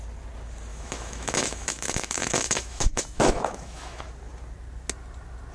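Korsar-4 effect firecracker going off: a rapid string of sharp pops and crackles starting about a second in, the loudest bangs about three seconds in, then a few last scattered pops.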